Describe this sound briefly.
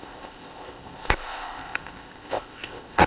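A hatchet chopping and splitting a log on a wooden chopping block.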